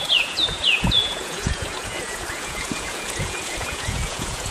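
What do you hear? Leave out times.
Small mountain stream trickling and splashing over stones, with a songbird singing several short phrases of quick descending notes and a few softer trills in between. A few low thuds come up briefly.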